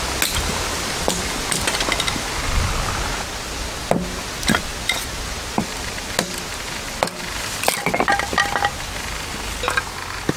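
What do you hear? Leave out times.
A blade chopping into wood.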